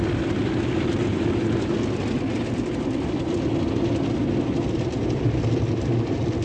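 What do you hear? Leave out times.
Sonny's tunnel car wash equipment heard from inside the car's cabin: cloth brushes and wash material scrubbing over the glass and body amid soapy water, a steady loud rumble.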